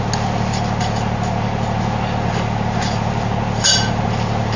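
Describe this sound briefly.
Greenhouse frame poles and connectors being handled and fitted together.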